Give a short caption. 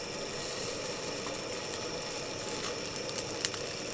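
Slabs of pork belly sizzling in hot fat in a pot on a gas burner, with scattered crackles.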